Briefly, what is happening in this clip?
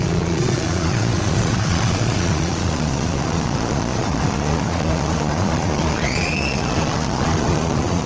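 Steady background noise of road traffic, a loud, even rumble and hiss.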